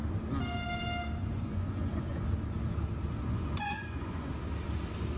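V60 diesel locomotive's engine running steadily, heard from inside its cab, with a train horn sounding twice: a blast of under a second near the start and a short, slightly higher toot about four seconds in.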